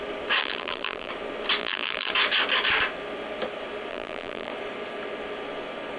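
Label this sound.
file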